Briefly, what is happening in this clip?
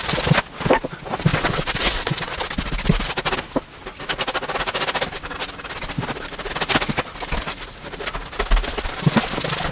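Paintbrush and paint roller spreading acrylic primer over wood panels: uneven runs of rubbing strokes, broken by a few sharp knocks.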